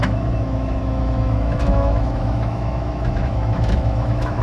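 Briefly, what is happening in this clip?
Excavator's diesel engine running steadily, with a scattering of short knocks and clanks from the digging.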